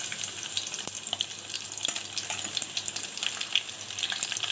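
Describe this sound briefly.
Spice tempering and chopped vegetables frying in hot oil in a steel pot, with a spoon stirring and scraping against the pot.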